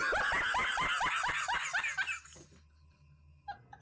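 A man laughing loudly in a rapid run of 'ha' bursts, about five a second, for roughly two seconds, then falling away. Another, quieter run of short pulses starts near the end.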